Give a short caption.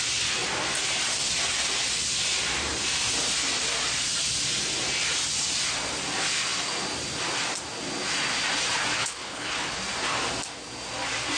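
Steady, loud hiss of rushing air, with scattered sharp clicks and knocks.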